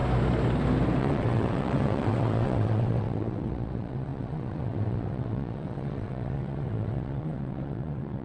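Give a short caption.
Formation of military helicopters flying overhead, with the rotor beat and a thin high turbine whine.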